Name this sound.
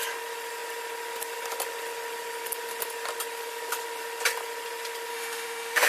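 wire stripper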